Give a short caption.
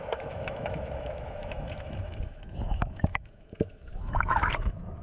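Underwater sound through a GoPro's waterproof housing: a steady muffled wash of moving water with faint crackling clicks.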